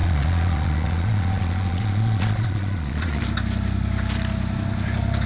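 Universal U445 tractor's diesel engine running steadily under load as it pulls a trailer up a snowy track, its pitch shifting slightly about halfway, with scattered light clicks.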